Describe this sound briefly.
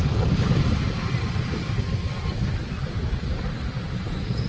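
Vehicle engines running loudly and continuously as they circle a maut ka kuan (wall of death), heavy in the low range.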